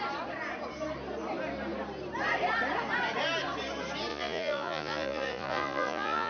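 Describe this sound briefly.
Many young voices talking over one another in loud, unbroken chatter, with no single speaker standing out.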